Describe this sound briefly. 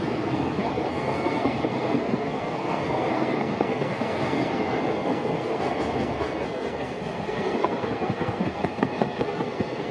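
A long freight train of loaded container flatcars rolling past at speed: a continuous rumble with a regular clickety-clack as the wheels cross rail joints.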